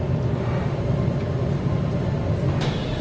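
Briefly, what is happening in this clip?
Restaurant room noise: a steady low rumble.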